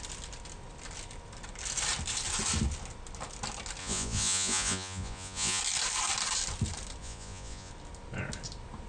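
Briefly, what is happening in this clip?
Thin clear plastic FEP release film and its peeled protective backing crinkling and rustling as they are handled.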